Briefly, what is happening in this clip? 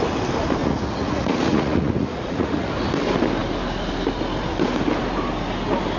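Aerial firework shells bursting overhead.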